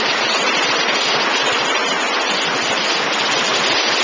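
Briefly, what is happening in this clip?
Ocean surf: waves breaking and washing in as a steady hiss.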